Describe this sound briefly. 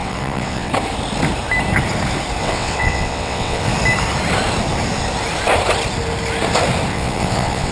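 1/8-scale electric off-road RC buggies running around a dirt race track, a steady mix of motor and tyre noise, with people talking in the background.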